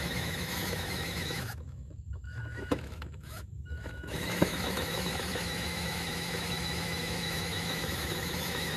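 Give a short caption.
Small brushed 180-size electric motor and stock plastic gearbox of a WPL RC crawler whining as it drives. It runs in short stop-start bursts with the throttle.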